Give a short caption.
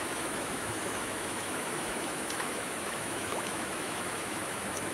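Steady flow of a shallow mountain river, an even rush of water.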